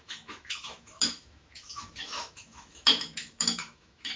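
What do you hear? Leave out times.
Metal chopsticks and spoons clicking and clinking against bowls at an irregular pace while two people eat, with chewing sounds in between.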